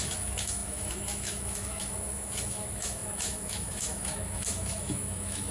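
Rubik's cubes being twisted by hand: irregular sharp plastic clicks of the layers turning, several a second, over a low steady hum.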